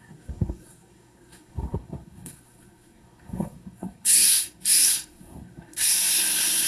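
Neiko 10577A 3.6 V cordless electric screwdriver's motor whirring in two short bursts and then one longer run of about a second, running on the charge it came with out of the box. A few light handling clicks come before it.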